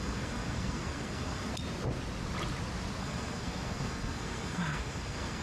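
Steady rush of a shallow stream running over stones. About one and a half seconds in there is a sharp click and then a louder thump as the fuel-soaked fire is lit. A short grunt comes near the end.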